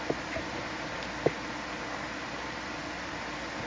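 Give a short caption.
Steady hiss and faint hum of the ROV control room's open audio feed, with a few brief faint clicks and blips.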